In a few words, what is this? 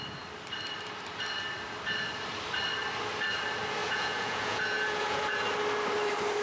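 passenger train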